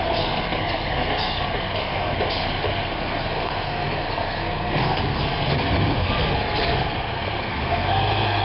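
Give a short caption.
Garbage truck's diesel engine running as the truck approaches and draws up.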